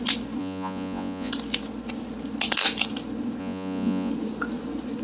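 Paper-backed glue dots being handled: a dot is pulled and peeled from its sheet in short crinkly rustles and ticks, the loudest cluster about two and a half seconds in.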